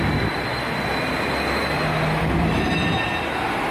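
Street traffic noise, with a vehicle's high-pitched squeal about three seconds in.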